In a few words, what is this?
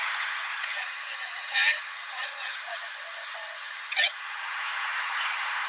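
ambient noise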